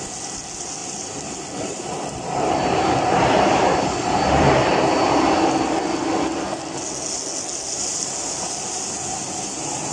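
Hitachi CV-95N commercial tub vacuum cleaner running, its 800-watt motor giving a steady rushing hum while the floor nozzle is pushed over carpet. The sound swells about two and a half seconds in and its hiss changes tone as the nozzle moves.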